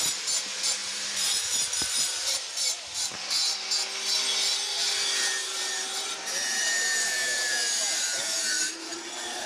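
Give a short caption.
Small stones being abraded into miniature shivling shapes: a rapid, rough rasping scrape of tool on stone.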